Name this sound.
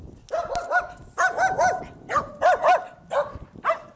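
dog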